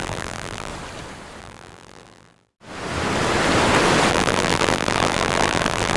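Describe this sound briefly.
Ocean surf.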